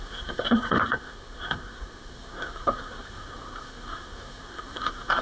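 Scattered knocks and clatters of fish and fishing net being handled against a small boat's wooden hull, the loudest cluster about a second in and a few more near the end, over a faint steady hum.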